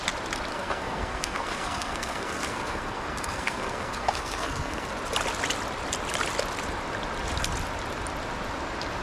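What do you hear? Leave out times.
Flowing river water rushing steadily over rocks.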